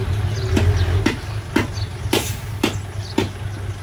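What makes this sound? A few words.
dump truck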